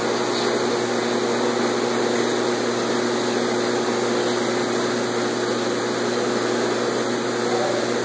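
Aquarium filter running: a steady hum with a few pitched tones under an even hiss.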